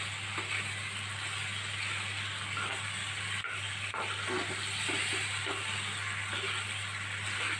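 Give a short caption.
Macaroni being stirred and tossed in a hot metal kadhai, frying with a steady sizzle, with frequent short scrapes and clicks of the metal spatula against the pan. A steady low hum runs underneath.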